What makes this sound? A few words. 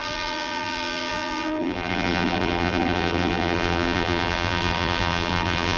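train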